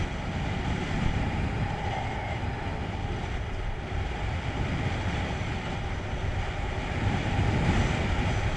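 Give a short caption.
Steady wind rush over the microphone of a bike-mounted camera, mixed with road and tyre rumble from riding along a paved road, with a few brief knocks from bumps.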